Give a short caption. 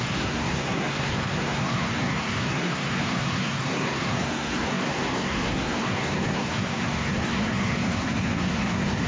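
Automatic car washing machine running: a loud, steady hiss with a low, shifting motor hum underneath.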